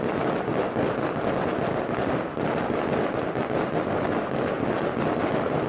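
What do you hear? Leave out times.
Daytime fireworks barrage: a dense, continuous rapid crackle of firecrackers and small aerial bursts.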